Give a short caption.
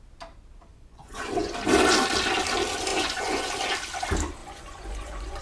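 Toilet doing a half flush through a Fluidmaster Duoflush dual-flush valve.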